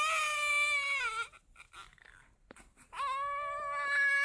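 Newborn baby crying loudly in two long, steady-pitched cries with a short pause between them.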